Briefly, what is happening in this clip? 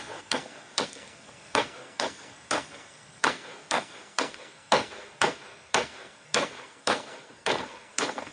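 Blows of a hand tool on wood during building.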